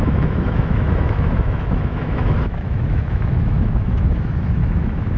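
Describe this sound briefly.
Wind buffeting a camera microphone mounted on the side of a moving truck, over the rumble of tyres on a gravel road, with a few sharp ticks of gravel.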